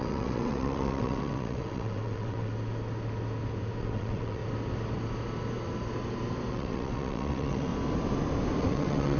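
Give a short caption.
Honda CB650F's inline-four engine running at road speed on a winding highway, under a steady rush of wind and road noise.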